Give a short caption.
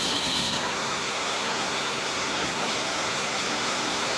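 Hail and heavy rain falling hard in a storm, a dense steady hiss.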